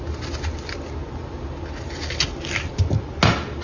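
Kitchen knife cutting into a watermelon on a countertop: soft scraping and cutting sounds, then two sharp knocks about half a second apart near the end.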